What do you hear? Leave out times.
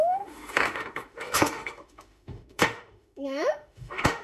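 Hard plastic toy capsules clacking against a table in a few sharp knocks, between a young child's short, wordless rising vocal sounds.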